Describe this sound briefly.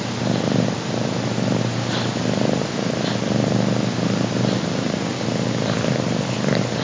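A mother cat purring steadily while her kittens nurse against her, with faint light clicks over the purr.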